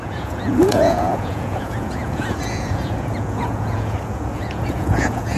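One short waterfowl call about a second in, rising in pitch, followed by fainter calls and pecking sounds from the feeding flock.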